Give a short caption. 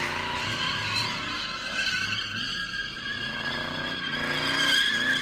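Tyres squealing without a break as a V8 Ford Panther-platform car spins its wheels under power, with the engine running underneath.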